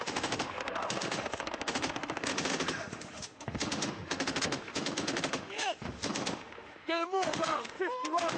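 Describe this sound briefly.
Loud, near-continuous automatic gunfire: machine-gun bursts and shots following one another closely, with shouting voices heard among them.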